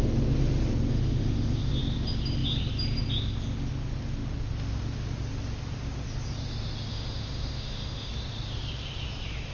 dropping stones into soviet missile silo: Valga Estonia
17 June, 02:32